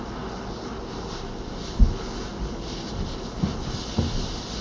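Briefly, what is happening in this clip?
Steady rushing of a large box fan, with a handheld torch's flame held into a deadbolt's keyway to soften the cured superglue inside. A few dull low knocks.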